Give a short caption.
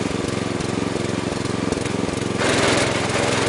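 Riding lawn mower engine running steadily, heard up close from a camera bolted to the mower's hood as it drives.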